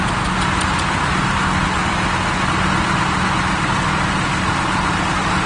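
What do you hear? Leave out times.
A vehicle engine idling at a steady pitch under a steady outdoor rush.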